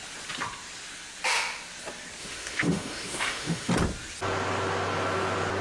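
A door being handled: a handle click and a few knocks and thumps, the loudest about one and a half seconds in. A bit past four seconds in, a steady low hum starts abruptly.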